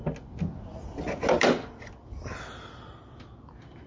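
Car hood being opened at the grille latch: a few small clicks, then two sharp clacks close together about one and a half seconds in as the latch lets go and the hood is lifted.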